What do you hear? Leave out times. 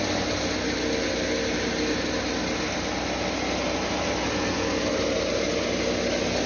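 National wheat thresher running steadily under load, a loud continuous machine drone, while sheaves of wheat are fed into it by hand.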